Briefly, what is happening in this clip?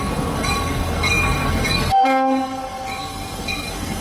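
Diesel-electric freight locomotives passing close by, their engines rumbling heavily while the lead unit's air horn sounds repeatedly for a grade crossing. A crossing bell dings steadily underneath.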